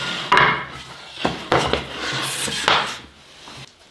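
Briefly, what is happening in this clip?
Hand work on wood at a workbench: scattered knocks and clicks of tools and wooden pieces being handled.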